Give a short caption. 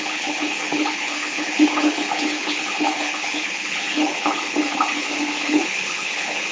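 Shower running.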